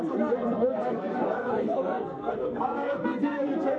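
Crowd chatter: many men talking over one another in a packed room, with no single voice standing out.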